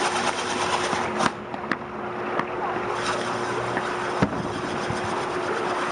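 Fireworks spraying sparks with a dense, steady crackle and hiss, and a few sharp pops about one and a half and four and a half seconds in.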